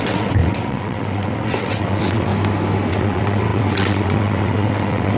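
Handling noise from a small solar panel and its charging cables: a single dull thump about half a second in, then light clicks and rustles, over a steady low hum.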